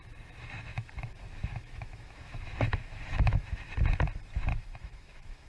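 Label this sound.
handling noise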